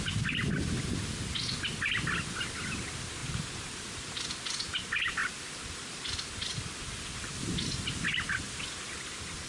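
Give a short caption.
Streak-eared bulbuls calling around a trap cage.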